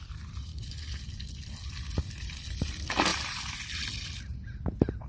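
Dirty, soapy wash water poured out of a bucket, splashing onto grass, swelling a little about two and a half seconds in and stopping a bit later. A couple of light knocks follow near the end.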